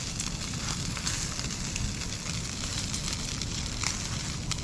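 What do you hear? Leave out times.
Open wood fire under a grill grate crackling and popping over a steady low rumble.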